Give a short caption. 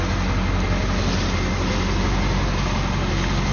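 Delivery truck's engine running steadily, a low even drone.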